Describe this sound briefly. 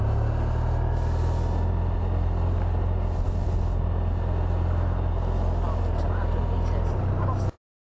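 Honda Crosstourer's V4 motorcycle engine running steadily at low city speed, heard from the bike itself.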